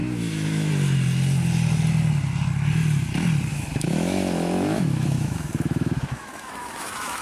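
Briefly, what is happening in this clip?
Motocross dirt bike engine revving up and down over and over, its pitch rising and falling with the throttle as it rides the jumps and turns of a dirt track.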